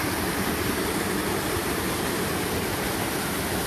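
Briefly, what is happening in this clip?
Waterfall rushing steadily: an even, unbroken roar of falling water.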